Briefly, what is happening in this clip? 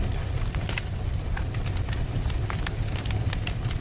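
Fire burning in a fireplace, crackling with irregular sharp pops and snaps over a steady low rumble.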